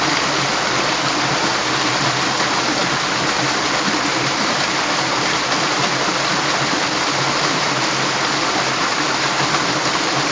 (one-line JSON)
{"title": "Gutsbezirk Reinhardswald, Deutschland - Steinköhlerpfad Mühlbach 02", "date": "2012-06-05 16:48:00", "latitude": "51.42", "longitude": "9.57", "altitude": "289", "timezone": "Europe/Berlin"}